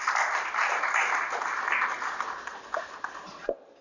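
Audience applauding, the clapping fading away over a few seconds, with a few last separate claps near the end.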